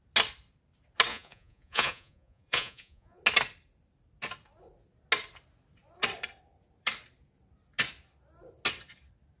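Long-handled garden hoe chopping into soil and weeds, one sharp strike about every second, a dozen in all.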